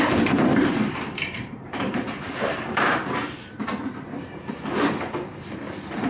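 Cardboard box and its inner packaging being handled and pulled apart: irregular scraping, rustling and knocks, with one sharp knock about two and a half seconds in.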